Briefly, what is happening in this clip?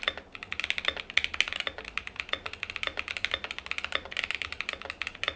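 Mechanical keyboard typing: a Cyberboard R3 with lubed Boba U4T tactile switches, an aluminium plate, full foam and POM jelly keycaps, fast continuous keystrokes.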